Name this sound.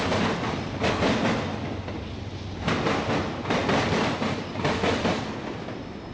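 freight train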